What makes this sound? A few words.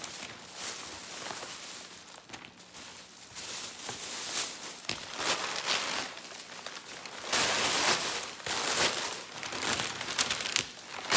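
paper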